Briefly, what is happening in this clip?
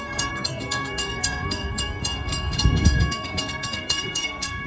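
Railroad crossing warning bell ringing steadily and rapidly as the crossing signals flash for an approaching train, with a few low thumps and rumbles underneath.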